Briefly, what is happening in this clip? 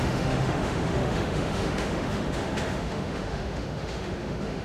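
R62A subway train pulling away on elevated steel track, a steady rumble with its wheels clicking over the rail joints, fading slowly as it recedes.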